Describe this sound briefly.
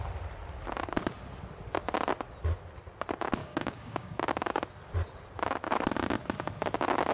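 Aerial fireworks shells bursting with sharp booms.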